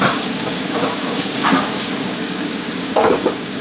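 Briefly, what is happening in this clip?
Sliced green chilies and chopped aromatics sizzling in hot oil in a large wok, stir-fried with a metal spatula.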